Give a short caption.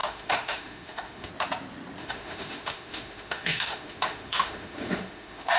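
Screwdriver undoing the screws that hold the mechanism in an Ajanta plastic cuckoo clock: irregular clicks and scrapes of the metal tip on the screws and plastic case.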